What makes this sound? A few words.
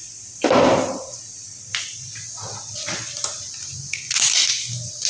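frying oil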